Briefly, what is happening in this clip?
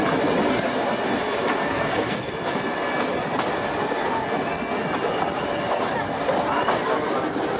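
Rolling noise and wheel clatter of a moving train, heard from its open doorway.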